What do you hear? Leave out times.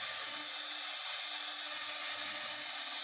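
CNC router spindle running at high speed while its bit carves engraved grooves into a wooden board: a steady, high-pitched whine and hiss of cutting.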